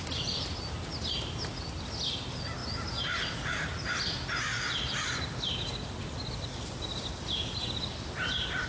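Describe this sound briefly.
Birds giving repeated short calls in clusters over a faint, steady low rumble.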